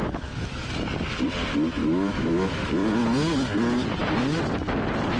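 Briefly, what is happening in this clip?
Dirt bike engine being ridden, revving up and down over and over, with wind buffeting the microphone.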